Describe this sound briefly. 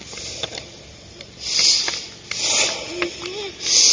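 A man's breathing and sniffles close to the microphone.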